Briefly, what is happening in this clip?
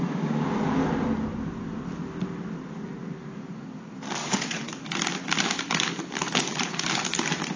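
Foil-covered heat-shield boots crinkling and rustling as they are handled and slid onto spark plug wires.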